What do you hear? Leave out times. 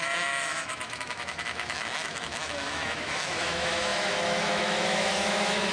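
Several pocketbike two-stroke engines buzzing at high revs, their pitches rising and falling as the riders open and close the throttle through the corners.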